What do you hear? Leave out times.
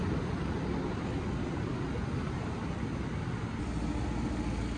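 Steady vehicle noise, a constant low-heavy hum with hiss like riding in a car or other vehicle, starting suddenly.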